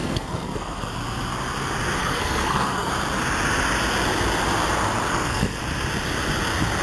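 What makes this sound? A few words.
road traffic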